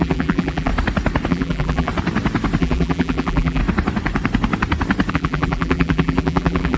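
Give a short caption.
DJI Phantom 2 quadcopter's motors and propellers buzzing steadily, heard through the GoPro camera mounted on it, while the drone descends under its failsafe return-to-home.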